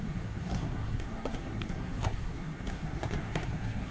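Pen stylus tapping and clicking on a tablet surface while handwriting: a scatter of faint, irregular ticks.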